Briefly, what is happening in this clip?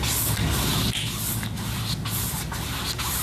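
Paintbrush bristles brushing wet acrylic paint across a canvas in repeated swishing strokes.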